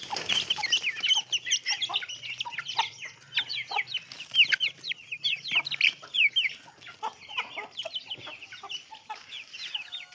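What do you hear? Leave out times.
A brood of Aseel chicks peeping: a rapid, overlapping stream of short, high, falling calls, with a hen clucking lower among them.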